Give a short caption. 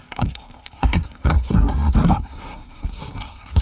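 Water and trout pouring down through a hole in the ice, heard underwater: a steady low rushing and bubbling.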